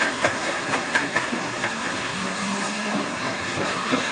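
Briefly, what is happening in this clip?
Narrow-gauge steam train running past, hauled by Welsh Highland Railway Garratt NG.87.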